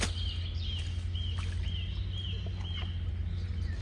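An animal calling: a short high chirp that rises and falls, repeated about twice a second, stopping about three seconds in, over a steady low hum.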